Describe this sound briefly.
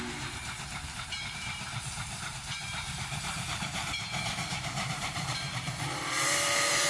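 Whistles of Southern Railway steam locomotives 630 and 4501 running double-headed.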